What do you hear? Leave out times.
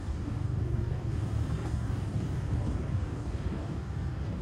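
Motorbike engine running and surrounding road traffic in slow, congested city traffic.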